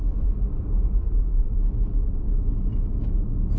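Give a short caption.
Road noise inside a moving car's cabin: a steady low rumble from the engine and tyres, with scattered faint clicks and ticks.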